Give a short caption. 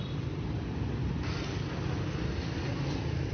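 Busy street traffic: motorcycles and motor tricycles running past, a dense low engine rumble.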